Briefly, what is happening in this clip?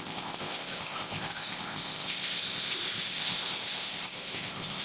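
Marinated Indian mackerel shallow-frying in oil on a cast-iron dosa griddle.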